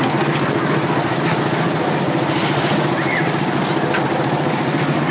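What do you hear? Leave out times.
A steady low engine hum that keeps an even pitch, with a few faint ticks and taps over it.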